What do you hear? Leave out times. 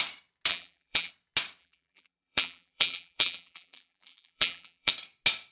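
Hand hammer striking the top die of a blacksmith's guillotine tool to shoulder a square tenon in hot square steel bar.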